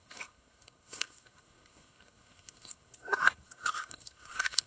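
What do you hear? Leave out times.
Hands handling and squeezing small plastic toy containers over a glass bowl of foam beads: scattered plastic clicks, crinkles and rustles.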